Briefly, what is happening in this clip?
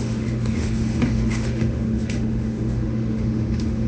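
Gloved hands mixing a soft cream cheese and spinach filling in a bowl, heard as faint scattered handling sounds and a few small knocks, over a steady low hum.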